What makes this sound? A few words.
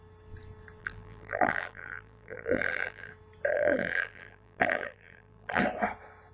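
man coughing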